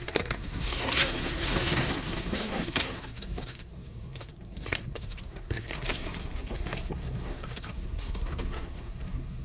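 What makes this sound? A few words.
truck engine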